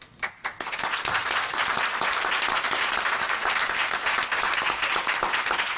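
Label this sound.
applause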